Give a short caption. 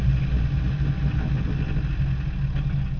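Land Rover Defender 90's engine running at low revs as it crawls over a snowy trail.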